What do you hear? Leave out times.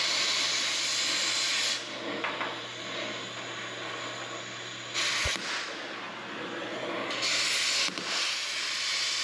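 Cutting torch hissing steadily as it cuts the head off a seized leaf-spring bolt.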